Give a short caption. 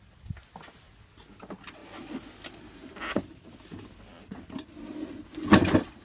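Handling noise from a Vox AC30CCH combo amp's cabinet and top carrying handle: scattered knocks and rustling as it is handled.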